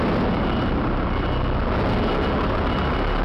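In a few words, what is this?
machinery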